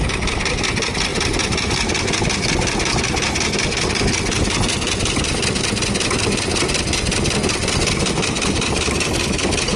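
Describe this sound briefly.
Vintage single-cylinder stationary engines running steadily with a fast, even beat.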